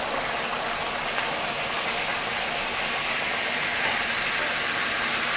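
Neyyappam batter of rice and jaggery sizzling steadily in hot oil, freshly poured in and starting to fry.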